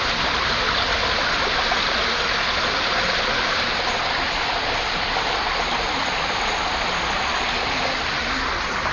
Ln., Zhonghe St., Shulin Dist. - Walking along the stream
Walking along the stream, Insects sounds, Bird calls, Dogs barking
Binaural recordings
Sony PCM D50 + Soundman OKM II